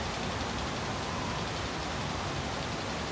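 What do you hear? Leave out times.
Water rushing steadily down the drop chute of a log flume ride, a constant even hiss of running water.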